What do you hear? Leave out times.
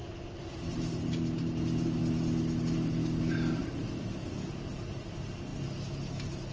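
Interior running sound of the KiHa 182-501 diesel railcar: the underfloor DML30HSJ engine and running gear make a steady rumble.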